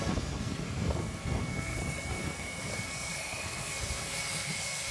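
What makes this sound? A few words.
jet engine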